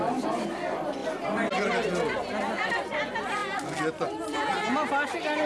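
Several people talking at once: overlapping chatter of voices.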